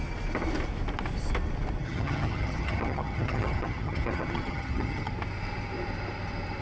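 Road noise of a car driving, heard from inside the cabin through a dashcam: a steady low rumble with a scattering of irregular clicks and knocks.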